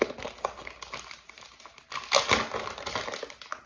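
Clear plastic zip-top bag of wax melts crinkling and rustling as it is handled and raised to be sniffed, with a louder stretch of crinkling about two seconds in.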